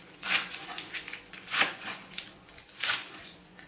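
Kitchen knife chopping through a pile of lettuce leaves onto a plastic cutting board: three main cuts about a second and a quarter apart, with lighter rustles of the leaves between them.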